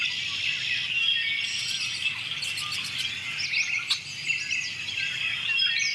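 Many small birds chirping and calling at once: a dense chorus of short chirps and quick rising and falling whistles, with one sharp click about three and a half seconds in.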